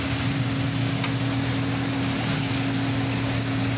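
Wirtgen W1000F cold milling machine at work, its diesel engine running with a steady hum under the even noise of the drum milling asphalt and the conveyor carrying the millings into a dump truck.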